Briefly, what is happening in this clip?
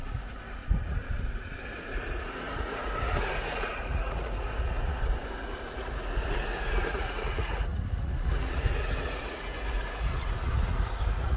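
Radio-controlled Tiger I model tank driving over loose garden soil: the whine of its electric drive motors and gearboxes with its tracks clattering, rising and falling as it moves and turns.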